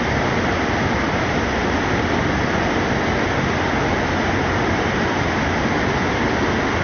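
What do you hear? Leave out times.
Steady din of graphite flotation plant machinery running: an even rushing noise with no distinct knocks or rhythm.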